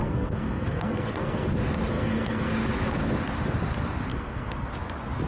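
Wind rumbling and buffeting on a camera's built-in microphone, with light, scattered knocks of a basketball being dribbled on an asphalt court.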